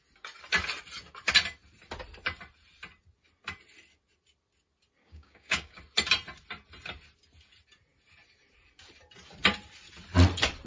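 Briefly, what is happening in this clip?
Metal clanking, rattling and knocking as a steel plate and metal clamps are handled at a steel bench vise: clamps set and taken off, the plate shifted in the jaws. The sounds come in irregular clusters of sharp knocks with short quiet gaps.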